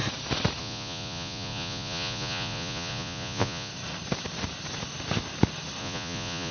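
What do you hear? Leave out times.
Gas welding torch flame hissing steadily as it heats a steel pipe and melts in a filler rod, with occasional sharp crackling pops.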